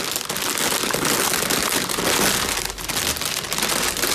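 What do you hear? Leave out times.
Clear plastic packaging bag crinkling and rustling as it is opened and pulled off a cross-stitch kit.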